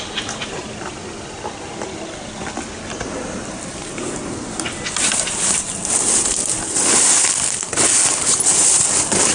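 Footsteps swishing through tall grass and leafy branches brushed aside, loud uneven rustling that starts about halfway in. Before that, only faint light crinkling.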